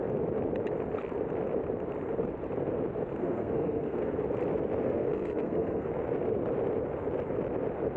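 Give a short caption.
Steady rushing wind and road noise on a moving bicycle's camera, with motor traffic in the lanes beside the bike path.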